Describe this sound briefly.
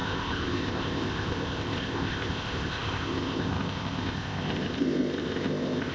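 Off-road motorcycle engines running and revving, their pitch rising and falling throughout.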